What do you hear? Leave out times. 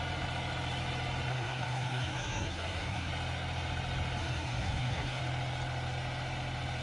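John Deere 5039 tractor's diesel engine running steadily while driving a rotary tiller through grassy ground.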